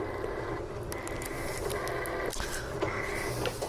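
Heat-transfer vinyl being weeded with a hook tool, soft peeling and scraping with a sharp tick about two and a half seconds in, over the steady whir of a Cricut cutting machine running.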